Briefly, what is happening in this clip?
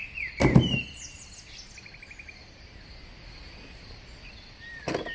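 Birds chirping and trilling in the background.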